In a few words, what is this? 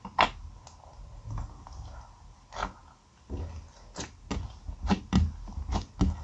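slime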